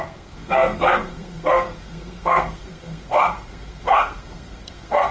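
A dog barking repeatedly: about eight short barks at uneven intervals, two of them in quick succession about half a second in.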